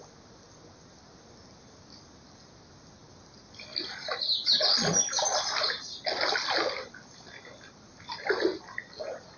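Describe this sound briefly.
Cast net (tarrafa) thrown into a shallow creek and worked back through the water: scattered splashes and sloshing.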